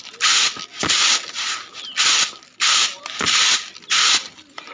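Rice being winnowed in a flat woven bamboo tray: the grains swish across the tray with each toss, about seven rhythmic shushes in a row, with a couple of sharp knocks as the tray is jolted.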